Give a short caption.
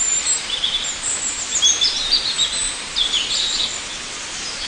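Small birds chirping and twittering in quick, high-pitched calls that come and go, over a faint steady hiss of outdoor background noise.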